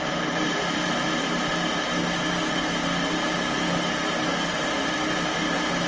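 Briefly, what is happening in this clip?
Goodman furnace's draft inducer motor running, a steady hum with several fixed tones, during the ignition sequence with the igniter on; no burner lights because the gas valve fails to open, the fault the technician diagnoses as a bad gas valve.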